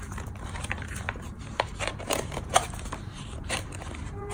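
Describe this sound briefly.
A clear flexible plastic book cover being handled and fitted onto a paperback: crinkling and rustling of the plastic sheet, with scattered sharp clicks and taps as it is pressed and folded against the book and table.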